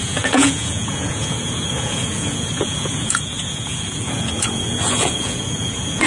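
Machete chopping into the husk of a green coconut: four sharp chops, the loudest about half a second in and the others spaced a second or so apart near the end. A thin, steady high-pitched tone runs underneath.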